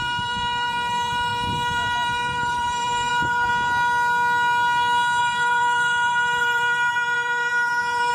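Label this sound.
scooter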